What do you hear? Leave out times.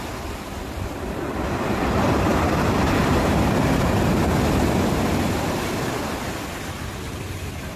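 Rough sea surf breaking on the shore.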